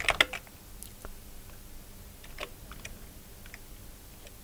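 Computer keyboard keys being typed faintly: a quick run of several keystrokes near the start, then single keystrokes every second or so.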